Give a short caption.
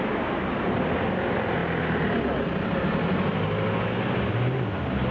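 City street traffic: a steady din of passing vehicles.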